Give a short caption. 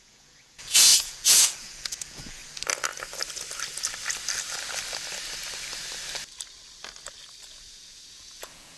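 A short beep tone.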